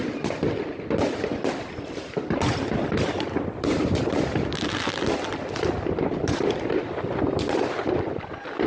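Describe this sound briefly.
Fireworks going off: many bangs and crackles in quick, irregular succession, several shells bursting one on top of another.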